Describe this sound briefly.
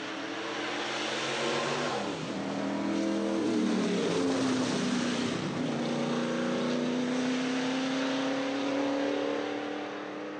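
NASCAR stock-car V8 engine at hard throttle.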